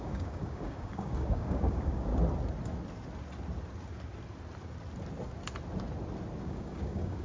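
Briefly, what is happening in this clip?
Thunderstorm: steady rain hiss.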